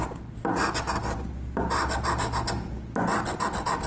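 A metal scratcher coin scraping the coating off a scratch-off lottery ticket, in three bursts of quick rasping strokes, each starting sharply.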